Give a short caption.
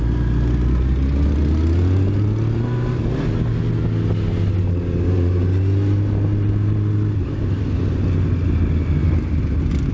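Motorcycle engine heard from on board while riding, over steady road and wind noise.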